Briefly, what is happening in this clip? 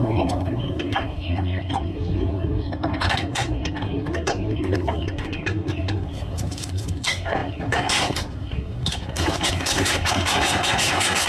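Socket ratchet clicking in quick runs as a bolt at the mower's rear drive pulley is turned, with scattered knocks of tool on metal between.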